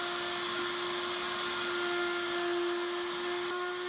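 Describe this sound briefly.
Table-mounted router spinning a 3/8-inch roundover bit: a steady high motor whine with the rasp of the cutter taking a roundover along the edges of an oak clamp arm.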